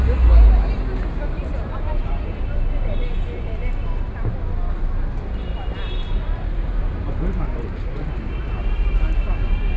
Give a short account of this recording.
Very large number of tourists, Walking through a variety of shops, Traffic Sound, Binaural recording, Zoom H6+ Soundman OKM II